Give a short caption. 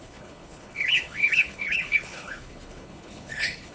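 Small pet parrots chirping.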